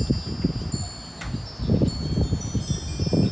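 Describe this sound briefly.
Metal wind chimes ringing in a breeze, several high tones struck at random and overlapping as they ring on, over intermittent low rumbling noise.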